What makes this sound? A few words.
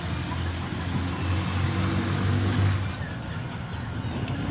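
engine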